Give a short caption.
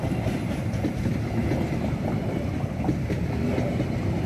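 A diesel locomotive passes close by at speed.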